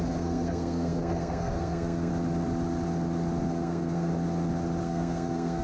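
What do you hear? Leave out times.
Small boat's outboard motor running steadily at cruising speed, with wind noise on the microphone.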